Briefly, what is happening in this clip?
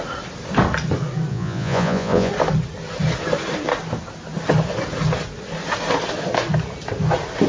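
Irregular knocks, thumps and scuffs of a person crawling and sliding along a hardwood floor.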